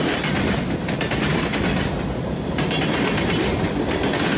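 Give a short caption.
Freight cars of a CN train rolling past close by, the wheels clacking over rail joints and a junction switch.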